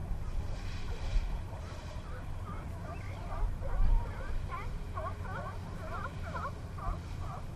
Sonoma, CA, USA - Bodega Bay, Ca
Bouy, California sea lions in a distance and boats entering mouth of Bodega Bay ...Sunday trip with Bara K.